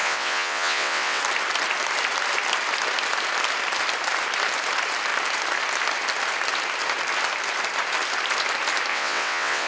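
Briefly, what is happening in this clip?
Large audience applauding steadily, a dense continuous clapping that neither builds nor fades.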